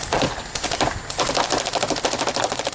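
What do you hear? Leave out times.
JG SIG 552 airsoft electric rifle firing BBs into a paper target.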